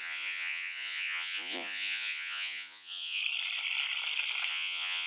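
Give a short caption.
Oil sizzling steadily as halved pointed gourds (potol) fry in a metal wok. A metal spatula scrapes and knocks against the pan a few times as the gourds are pushed aside, fried on both sides.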